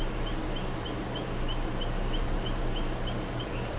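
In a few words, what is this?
chirping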